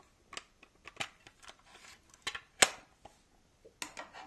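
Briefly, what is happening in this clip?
Irregular mechanical clicks and clacks from a cassette deck being handled and operated.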